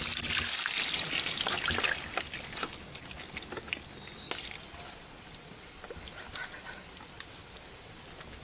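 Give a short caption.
A fast run of sharp taps and scrapes while a skinned snake is handled.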